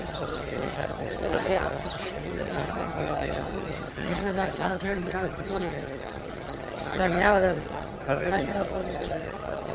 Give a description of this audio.
India, Karnataka, Bangalore, Krishnarajendra-market